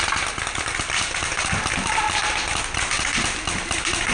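Paintball markers popping in rapid, irregular volleys, mixed with the crunch and rustle of dry leaf litter underfoot.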